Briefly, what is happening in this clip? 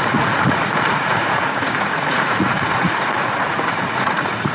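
Strong desert wind buffeting the microphone.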